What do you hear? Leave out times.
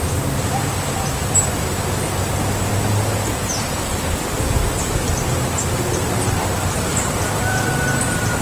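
Garden ambience: a steady low background hiss and rumble with scattered faint bird chirps and a thin, steady high-pitched tone.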